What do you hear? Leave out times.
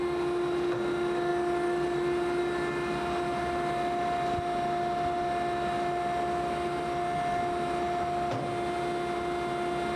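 Woodworking copy-lathe machinery running steadily: a continuous mechanical drone with a steady whine at two pitches.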